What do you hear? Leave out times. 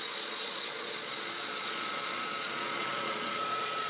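Bandsaw cutting through square wooden posts: a steady noise of the narrow blade running through the wood, with a thin steady whine heard at times.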